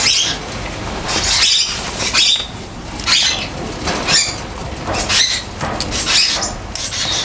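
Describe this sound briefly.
Crow moving about in a wire cage.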